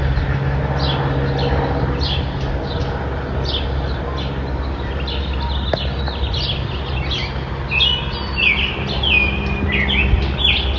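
Small birds chirping, a short call repeated over and over, turning into busier, more varied chirps in the last few seconds, over a steady low drone from a Cessna 172 Skyhawk's piston engine passing overhead. A single brief click about halfway.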